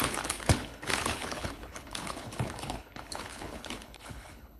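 Packaging wrap crinkling and rustling as a small item is unwrapped by hand, busiest in the first two seconds and thinning out after that.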